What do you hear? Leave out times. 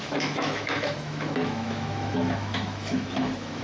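Wooden carrying cover of an antique sewing machine being handled and lifted off its wooden base: a string of irregular clicks and light wooden knocks.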